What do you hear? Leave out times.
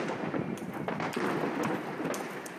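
Fireworks and firecrackers going off.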